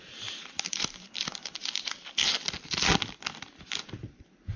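Paper rustling and crinkling of a trading-card pack wrapper and cards being handled, a run of short rustles and clicks that is loudest about two seconds in.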